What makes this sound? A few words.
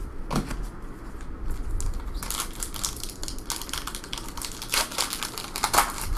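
pack wrapper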